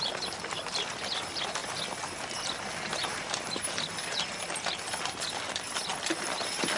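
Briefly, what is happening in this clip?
Hooves clopping among livestock.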